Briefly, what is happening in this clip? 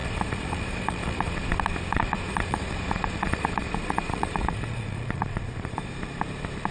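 Scooter engine running steadily as it rides along.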